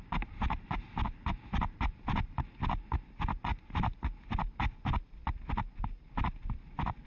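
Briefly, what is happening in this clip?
Horse's hoofbeats on dry, hard ground in a quick, steady rhythm, heard from the rider's head-mounted camera.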